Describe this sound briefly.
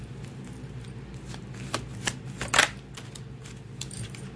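Tarot cards being handled: a few scattered crisp clicks and snaps.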